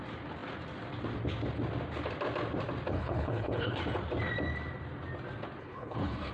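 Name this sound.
air conditioner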